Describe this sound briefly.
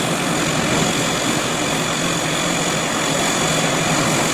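Embraer 120 Brasilia's turboprop engine running steadily at ground idle with its propeller turning: a loud, even whine with high-pitched tones over a broad rush of noise.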